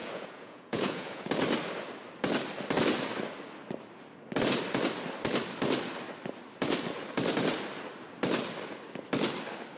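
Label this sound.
firework cake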